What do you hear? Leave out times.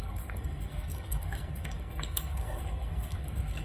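Small dogs, a Pomeranian and Shih Tzus, eating kibble and wet food from bowls and off the floor: chewing and many small scattered clicks, over a steady low hum.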